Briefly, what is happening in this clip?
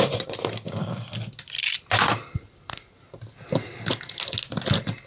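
Packing tape being peeled and ripped off a cardboard box in short, irregular tears, with clicks and scrapes from the cardboard flaps.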